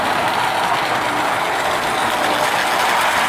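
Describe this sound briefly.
Marx 'Marxawatha' tinplate toy train running on three-rail O-27 track, its motor and gears whirring and its wheels rattling over the rails.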